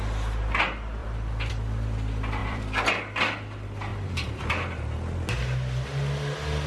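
A car being unloaded from a car trailer: a steady low engine drone that shifts in pitch a couple of times, with a series of sharp metal clunks as the wheels go over the trailer and its ramps.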